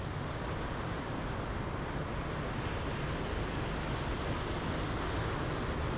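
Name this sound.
ocean surf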